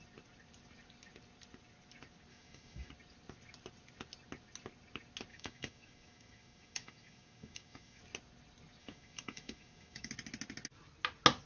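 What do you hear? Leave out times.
Wooden mallet knocking pecans on a wooden cutting board to crack their shells.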